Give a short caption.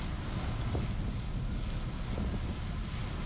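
Steady wind rumble on the action-camera microphone during a bicycle ride, over the sound of city traffic.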